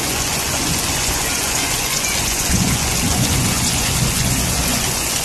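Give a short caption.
Heavy rain pouring onto a concrete rooftop and ledges: a dense, steady hiss of falling rain.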